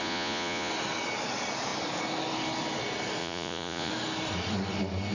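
Corded electric leaf blower motor running, forcing air into a hovercraft's inflatable tarp skirt: a loud, steady rush of air with a faint whine. A deeper hum joins about four seconds in.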